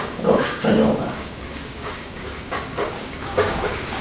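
Felt-tip marker squeaking and rubbing on flip-chart paper in a few short strokes while a list is written.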